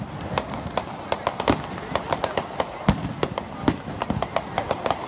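Aerial fireworks bursting and crackling: a rapid, irregular run of sharp bangs, several a second.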